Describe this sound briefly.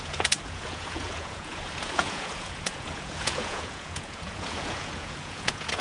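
Small wood campfire crackling, with scattered sharp pops over a steady rushing background noise.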